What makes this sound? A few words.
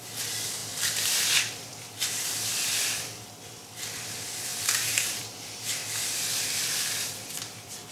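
hairbrush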